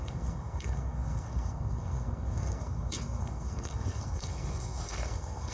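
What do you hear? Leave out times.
Footsteps on a paved trail coming toward the microphone over a steady low rumble.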